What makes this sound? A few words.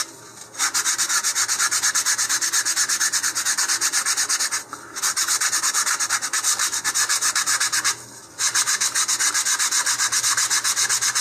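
sandpaper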